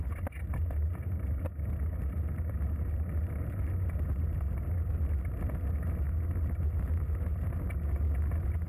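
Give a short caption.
Steady low rumble of wind buffeting a bicycle-mounted GoPro's microphone as the bike rolls along a paved road, mixed with road noise from the ride, with a couple of faint clicks.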